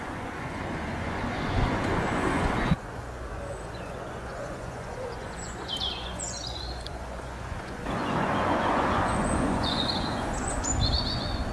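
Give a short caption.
Outdoor village-street ambience.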